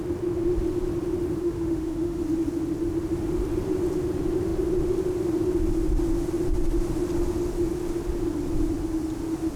droning, humming electro wires in the spring's wind
Lithuania, 28 March 2012, ~14:00